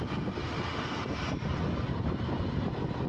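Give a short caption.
Steady engine drone and road noise of a vehicle driving along at speed.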